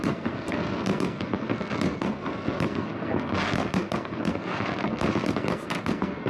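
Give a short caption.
Fireworks rockets bursting in the sky.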